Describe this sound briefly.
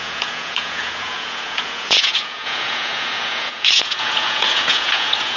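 Handling noise from a hand-held camera: scattered clicks and taps over a quiet background.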